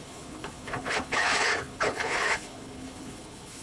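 Dense foam rubbing and scraping against foam as a foam block is pushed into a cutout in a case's foam insert: a few short rasping scrapes about a second in.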